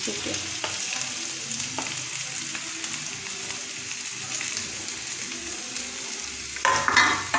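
Onions and mashed potato frying in oil in a pan, a steady sizzle. About six and a half seconds in, a spatula knocks and scrapes in the pan, louder for a moment.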